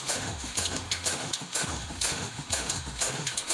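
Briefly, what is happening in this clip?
Old horizontal stationary diesel engine with large flywheels running steadily under its own power, a rapid, even beat of exhaust and combustion knocks.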